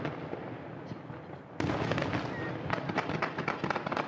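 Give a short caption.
Aerial fireworks display.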